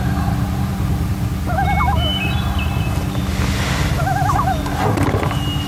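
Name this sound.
loon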